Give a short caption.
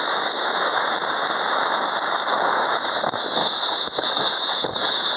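Small boat underway at speed on choppy water: a steady rush of wind and water spray, with the outboard motor running under it.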